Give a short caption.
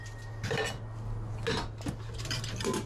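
Stainless steel lids and metal tongs clanking on a hot dog cart's steam table, in many short, sharp knocks over a steady low hum.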